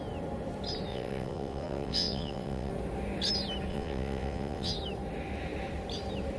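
A songbird repeating a short, high call six times, about one every second and a quarter, each call dropping in pitch at its end, over the steady hiss of falling rain.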